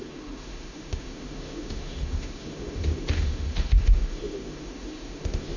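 Computer mouse clicking quietly: scattered light clicks, with two louder clicks in quick succession about four seconds in.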